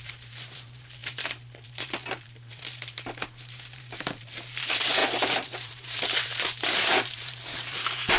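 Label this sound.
bubble wrap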